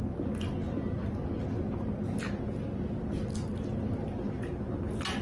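Grilled onions handled with the fingers off a glass plate and laid on a lettuce wrap: a few faint wet squishes and clicks, the sharpest about four and a half seconds in, over a steady low room hum.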